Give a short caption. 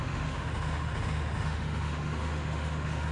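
Tractor's diesel engine running loud and steady as the tractor is driven out.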